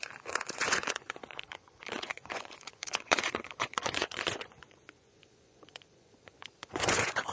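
Plastic packaging crinkling and rustling in irregular bursts as a soft plastic worm is changed by hand, with a louder burst of crinkling near the end.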